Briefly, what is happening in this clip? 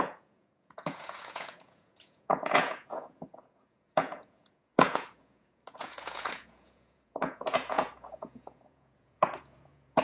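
Romance Angels oracle cards being shuffled by hand: short bursts of cards sliding and flapping against each other, broken up by sharp taps and pauses.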